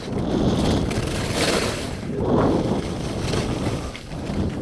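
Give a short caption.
Wind rushing over the camera microphone while skiing downhill, with the skis hissing and scraping over snow.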